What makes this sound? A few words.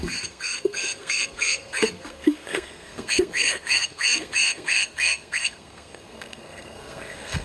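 toy duck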